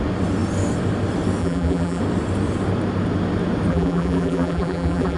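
Steady background hum and hiss: a constant low hum under an even noise, with no distinct events.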